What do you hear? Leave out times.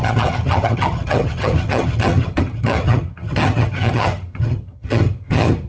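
Hacksaw sawing into the top edge of a chest freezer's plastic trim and sheet-metal wall with quick back-and-forth strokes, the blade running against a wooden guide block.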